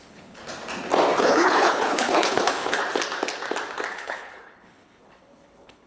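Small audience applauding, starting about a second in and dying away over the following few seconds.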